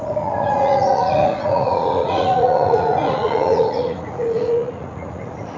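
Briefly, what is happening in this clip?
Birds chirping throughout.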